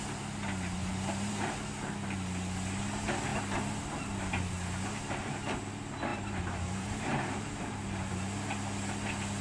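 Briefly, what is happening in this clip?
Komatsu PC300 excavator's diesel engine running steadily, its pitch dipping briefly again and again as the hydraulics take load while digging and swinging.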